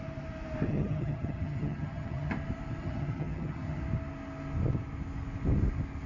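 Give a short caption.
Diesel engines of a Fendt tractor and a yellow excavator running while they tow a mired box trailer out of mud on a chain, with a steady engine tone and irregular thumps throughout.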